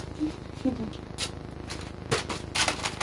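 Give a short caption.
Blue plastic bag and painter's tape rustling and crinkling as they are wrapped and pressed around a person.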